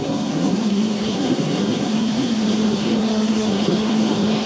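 Stage rain effect running: water falling in a steady hiss, over a steady low hum.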